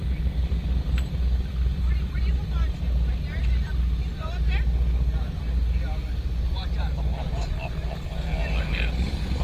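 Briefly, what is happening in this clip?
Twin 825-horsepower race-boat engines idling at low speed, a steady deep rumble with a fast even pulse.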